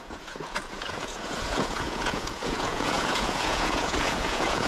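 Short forest skis (sliding snowshoes) swishing and scraping over snow, with a few sharper crunches.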